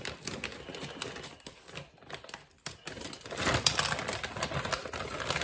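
Scissors snipping through the top of a plastic frozen-food bag while the packaging crinkles and rustles in the hand. The crackling grows louder and busier about halfway through.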